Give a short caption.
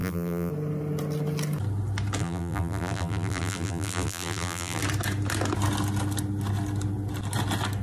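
Paper towel crinkling and rustling in quick, irregular crackles and clicks as it is handled and wiped over a wet wooden cutting board.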